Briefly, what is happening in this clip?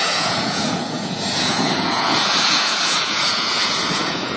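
Jet fighter's engine roar during an airshow display, swelling and fading with a sweeping whoosh as the jet manoeuvres and passes.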